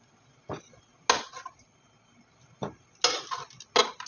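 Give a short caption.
Metal tongs clinking and scraping against an aluminium stockpot as boiled lamb pieces are lifted out of the broth: irregular sharp clinks.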